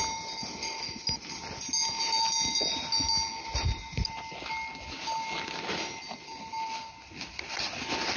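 A flock of sheep bleating on pasture, with a bell ringing steadily under it and one sharp knock about seven and a half seconds in.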